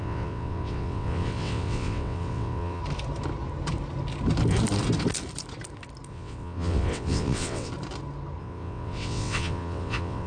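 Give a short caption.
Car engine running steadily, heard from inside the cabin as a low hum.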